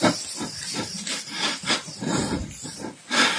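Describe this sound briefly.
Marker pen squeaking and scratching on a whiteboard as someone writes, in a run of short, irregular strokes.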